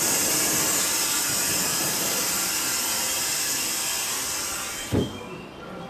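Compressed air hissing from the joined ends of two coupled 285 series sleeper trains during uncoupling. The hiss fades out about four and a half seconds in, with a single clunk at that point.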